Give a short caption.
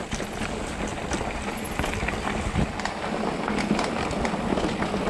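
Specialized Turbo Levo electric mountain bike riding a dirt forest trail: knobby tyres rolling over the ground, with frequent rattles and knocks from the bike.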